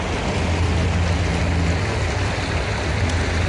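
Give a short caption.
A shallow river flowing over stones: a steady, even rush of water with a low rumble underneath.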